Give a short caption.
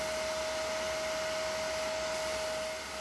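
Sandpaper rubbing on wood in irregular strokes with short pauses.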